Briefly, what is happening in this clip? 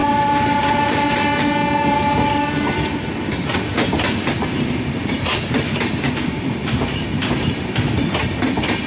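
LHB passenger coaches rolling slowly past: a steady rumble with irregular clicks as the wheels run over rail joints and points, and brief high squeals now and then.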